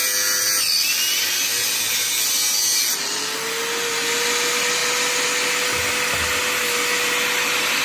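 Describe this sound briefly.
Bosch GWS 600 angle grinder cutting metal with an abrasive disc: a steady motor whine over harsh grinding noise.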